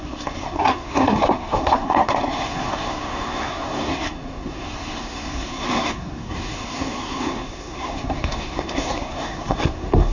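Diamond painting canvas and its glossy plastic sheeting handled by hand on a table: the canvas is turned over and smoothed flat, with intermittent rustling and crinkling and a couple of soft knocks near the end.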